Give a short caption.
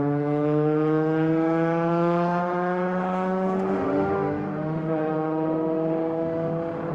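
A racing car's engine under long, steady acceleration.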